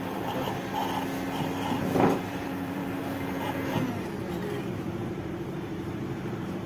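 Nescafé coffee vending machine running a dispense cycle: a steady motor hum as the powder canister feeds coffee into the mixing bowl. One tone in the hum cuts off about three and a half seconds in, and there is a single knock about two seconds in.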